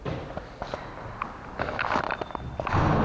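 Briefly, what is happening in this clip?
Handling noise from a handheld camera being carried while walking.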